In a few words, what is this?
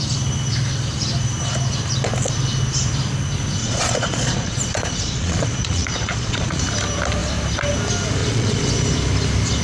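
ambience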